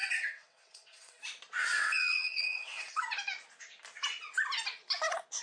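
Squeezed plastic glitter-glue bottle squeaking and sputtering as glue and air squirt out of the nozzle, in short irregular spurts with a brief held squeal near the middle.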